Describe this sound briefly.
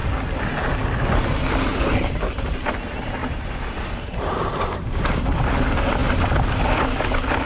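Wind buffeting the microphone while a mountain bike rolls fast over dry dirt singletrack. Tyre noise runs underneath, with occasional knocks and rattles from the bike over rough ground.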